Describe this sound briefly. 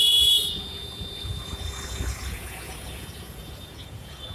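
Vehicle horns honking in street traffic.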